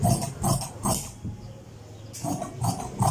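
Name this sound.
scissors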